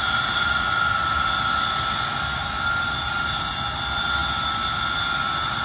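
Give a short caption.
Avro Vulcan XM655's Rolls-Royce Olympus turbojets running steadily on the ground: a high, steady whine over an even rush of exhaust noise.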